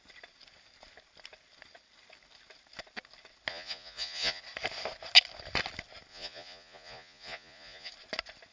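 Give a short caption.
Footsteps running downhill over loose rock and scree: scattered crunches and clicks of stones underfoot.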